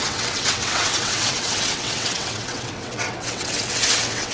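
Close-miked chewing of a rare bison burger: soft, wet mouth sounds and small clicks, over a faint low hum.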